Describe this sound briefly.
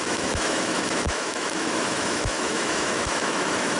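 Handheld butane torch flame blowing with a loud, steady rushing hiss.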